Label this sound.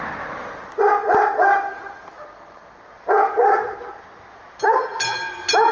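dog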